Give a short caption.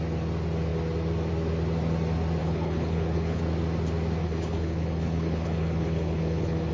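Light aircraft's piston engine and propeller droning steadily.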